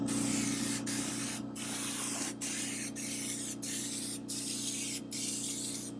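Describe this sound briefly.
Air-fed Raptor bed-liner spray gun hissing as it lays on a coat of black liner, in long bursts broken by short pauses where the trigger is released.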